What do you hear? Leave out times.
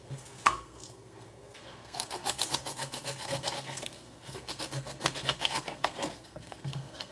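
A kitchen knife cuts through the rough skin and fibrous flesh of a whole pineapple on a cutting board, making rasping, scraping strokes.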